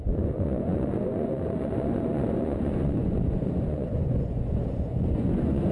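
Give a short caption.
Airflow buffeting the microphone of a camera held out in flight under a tandem paraglider.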